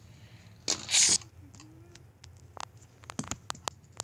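Two Beyblade spinning tops whirring in a plastic stadium, clacking against each other in a run of sharp clicks toward the end, with a short hiss about a second in.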